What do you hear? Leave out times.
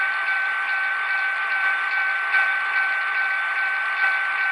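HO-scale diesel switcher's DCC sound decoder playing its diesel engine sound through the locomotive's small built-in speaker, as it runs at low speed.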